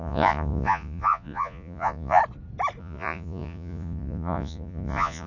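German Shepherd barking in a quick run of short, high barks about two a second, then a brief lull and two more barks near the end. The barking is the dog worked up at a cow it is being held back from.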